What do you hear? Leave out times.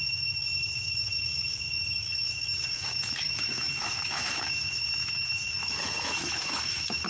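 A steady, high-pitched drone of insects (an outdoor insect chorus) over a low hum.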